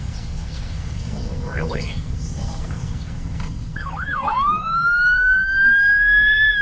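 Siren wail: about halfway through, a few quick up-and-down swoops, then one long tone that rises slowly and begins to fall near the end, over a faint low hum.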